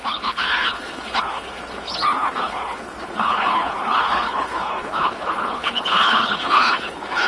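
A flock of wild geese honking, with many calls overlapping one another.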